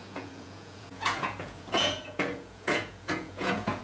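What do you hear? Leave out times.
Metal tools and parts clinking and knocking as a mechanic works by hand inside a scooter's bodywork.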